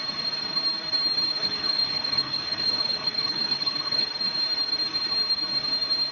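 Lathe turning a 1.4301 (304) stainless steel pipe: the cutting tool in the cut gives a steady high-pitched squeal over the noise of the turning workpiece and machine.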